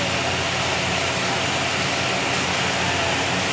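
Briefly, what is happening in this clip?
Pressure-washer jet hissing steadily as it sprays water over a motorcycle, over a steady motor hum.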